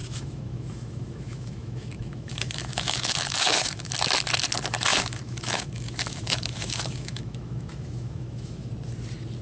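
Foil wrapper of a hockey card pack being torn open and crinkled by hand. The crinkling starts about two seconds in and is loudest for the next few seconds, then thins to a few lighter crackles.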